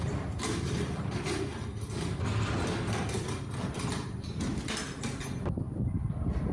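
Young bucking bull bucking on arena dirt: irregular thuds of its hooves with clanks from the steel pens. About five and a half seconds in, the sound changes abruptly to quieter arena background with two sharp knocks.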